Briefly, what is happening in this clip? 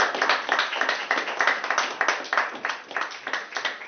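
Audience applauding.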